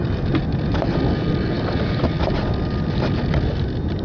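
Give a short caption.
Wind buffeting a camera microphone close to the ground.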